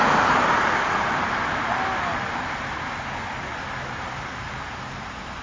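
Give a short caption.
A road vehicle passing close by.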